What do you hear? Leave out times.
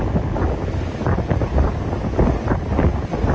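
Wind buffeting the microphone over the rushing, churning water of a moving boat's wake.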